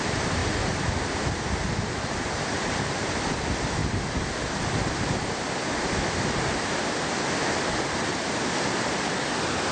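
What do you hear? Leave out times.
Wind buffeting the microphone: a loud, steady rushing noise with a low, uneven flutter.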